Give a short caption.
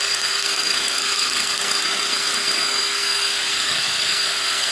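Cordless drill spinning a dinner fork against a fish's side to scrape off its scales, running at a steady speed with a constant whine.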